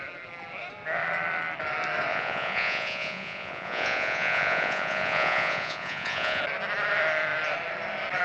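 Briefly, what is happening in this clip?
Sheep bleating, many calls overlapping as from a whole flock.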